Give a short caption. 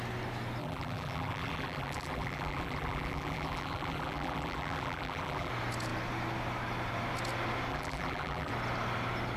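Heavy diesel engine running steadily with a deep, even drone that does not change pitch. A few faint sharp clicks sound over it.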